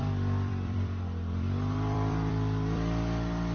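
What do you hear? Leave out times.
Polaris RZR Pro XP's turbocharged twin-cylinder engine under throttle, revving up and easing off several times.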